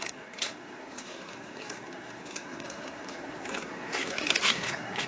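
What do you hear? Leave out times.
Aluminium foil crinkling as it is pulled open by hand.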